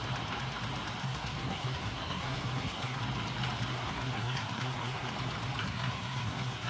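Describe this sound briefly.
Home-built magnet engine running, its small 12 V electric motor driving a rocking magnet arm and crankshaft: a steady hum with a fast, even mechanical rattle.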